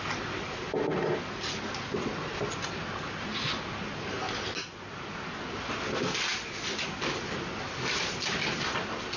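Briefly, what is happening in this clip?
Sheets of paper and wrapping paper handled by hand, rustling and crinkling in repeated bursts, with small taps and clicks on the table.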